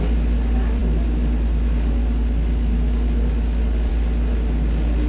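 Steady low hum and even hiss of a room air conditioner running.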